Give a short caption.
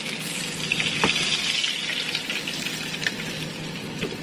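Salmon fillets frying in butter in a frying pan, a steady sizzle, with a few sharp clicks as tongs lift the pieces out of the pan.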